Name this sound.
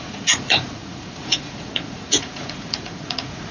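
heat press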